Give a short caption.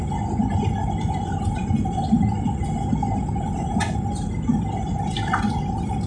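Airliner cabin noise on final approach and landing: a steady rumble of jet engines and airflow with a constant whine.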